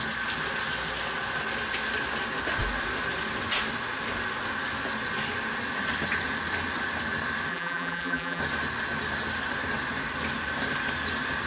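Water running steadily from a utility-sink faucet, filling a reused plastic 2-liter bottle, with one brief knock about three and a half seconds in.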